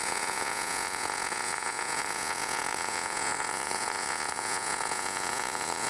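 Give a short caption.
MIG welding arc on steel plate.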